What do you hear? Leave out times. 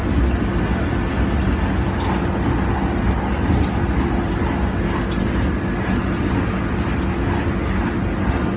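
Interior running noise of a Gautrain electric train carriage travelling at speed: a steady rumble from the wheels and rails with a steady low hum and scattered small rattles.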